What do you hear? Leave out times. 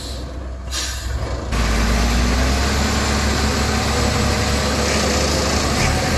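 Heavy vehicle engine running steadily.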